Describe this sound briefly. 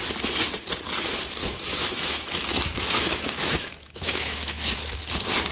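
Thin plastic bag crinkling and rustling as it is handled and pulled off a cardboard box, in stretches with brief pauses.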